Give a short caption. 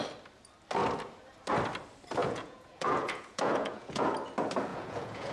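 High-heeled shoes stepping down wooden stairs at an even walking pace, a dozen or so sharp knocks, each dying away quickly.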